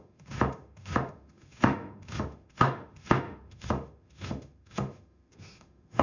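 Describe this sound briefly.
Large knife chopping onions on a wooden cutting board.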